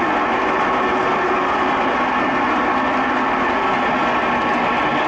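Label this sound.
model train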